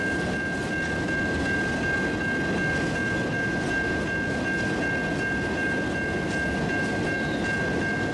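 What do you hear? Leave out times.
Ore hopper cars of a Duluth, Missabe & Iron Range ore train rolling past at a steady pace, their wheels running loud and unbroken on the rail. A steady high-pitched tone sounds over the rolling noise throughout.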